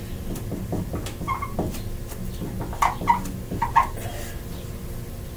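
Marker squeaking and ticking on a whiteboard during writing, with a few short squeaks between about one and three and a half seconds in.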